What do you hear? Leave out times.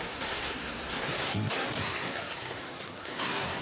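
Thin plastic carrier bags rustling and crinkling as packs of instant noodles are pulled out.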